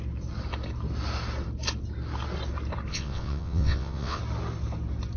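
Someone biting into and chewing a slice of pizza, with soft wet mouth sounds and a few small clicks, over a steady low hum.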